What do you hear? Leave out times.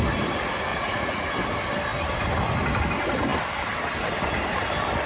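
Freight train of loaded double-deck car-carrier wagons rolling past: a steady rumble and rail noise broken by the clack of wheels over the rails.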